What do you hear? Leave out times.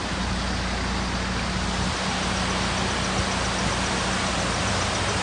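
Car running along a road, heard from inside the moving car: a steady low engine hum over road noise.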